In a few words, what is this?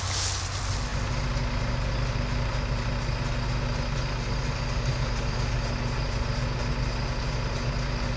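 threshing machine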